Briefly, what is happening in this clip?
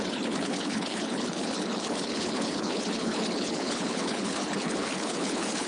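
Magni M16 gyroplane's engine running steadily at high power with air rushing past the open cockpit, through the takeoff roll and into the climb.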